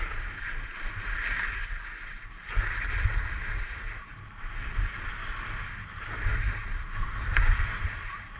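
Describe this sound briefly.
Skis scraping and hissing across snow through a run of turns.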